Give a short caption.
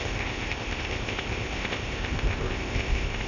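A Bedazzled firework ground fountain spraying sparks with a steady hiss.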